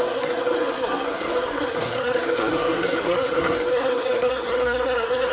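Brown & Sharpe No. 2 universal horizontal milling machine running under power with its power feed engaged. The machine gives a steady mechanical hum with one strong held tone and no change in level.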